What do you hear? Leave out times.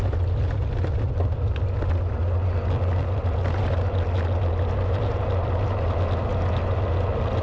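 Steady wind rumble on the microphone of a camera mounted on a moving bicycle, with tyre noise from the coarse road surface underneath.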